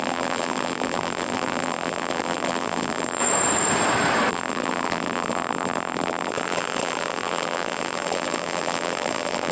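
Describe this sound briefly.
City street traffic: cars and scooters passing, a steady rush of engine and tyre noise.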